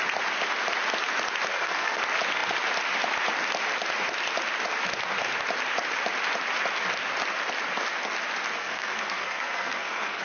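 Large audience applauding, a dense, steady clapping of many hands.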